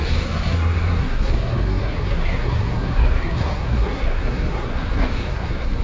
small Town, Next to the Market
Chihshang Township, Taitung County, Taiwan, 7 September 2014, 13:12